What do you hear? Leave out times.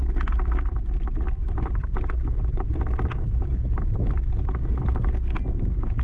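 Steady low wind rumble on the microphone of a moving mountain bike, with the bike rattling and clicking over a rough grassy track.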